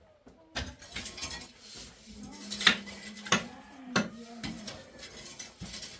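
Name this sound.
knocks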